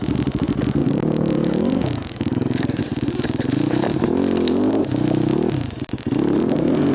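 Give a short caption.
Enduro dirt bike engine at low speed, its revs rising and falling in repeated throttle blips.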